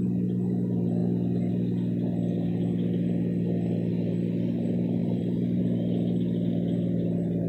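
A steady low hum of several held tones, like a motor running at a distance, easing off slightly near the end.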